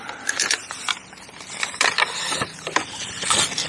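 A hooked chub splashing at the surface close to the bank, with several sharp knocks and splashes as it is drawn in and a landing net goes into the water.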